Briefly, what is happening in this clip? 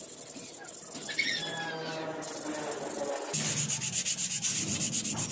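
Sandpaper rubbed in quick back-and-forth strokes along the steel shank and wooden handle of a small homemade chisel. It comes as several runs of rapid, even rasping strokes with short pauses between.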